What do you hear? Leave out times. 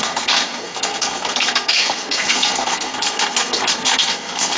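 Dishes knocking lightly together in a sink.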